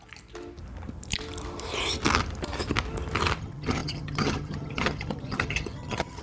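Crisp cubes of yellow pickled radish (danmuji) bitten and chewed close to the microphone: a run of crunches starting about a second in.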